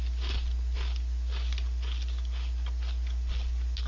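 A mouthful of crunchy Gorae-bap whale-shaped snack crackers being chewed: a quick, irregular series of small crunches, several a second, over a steady low hum.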